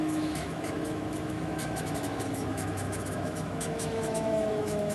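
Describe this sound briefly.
Felt-tip marker scratching faintly across paper in a quick run of short strokes, drawing zigzag lines.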